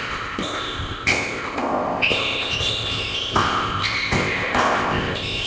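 Badminton rally: sharp racket strikes on the shuttlecock every second or so, with court shoes squeaking on the hall floor between shots.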